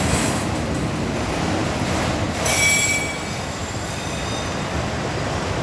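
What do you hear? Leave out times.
Freight cars of a long Norfolk Southern manifest train rolling past on the rails, a steady rolling noise of wheels on track.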